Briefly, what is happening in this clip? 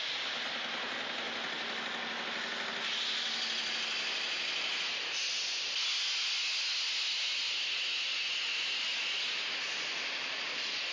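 Loud, steady hissing din of a foundry molding line with pneumatic jolt squeeze molding machines running.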